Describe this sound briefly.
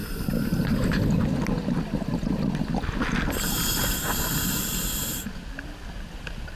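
A scuba diver breathing slowly through a regulator. Each inhalation is a short hiss with a faint whistling tone, and each longer exhalation is a low burble of bubbles venting from the regulator, repeating over several breaths.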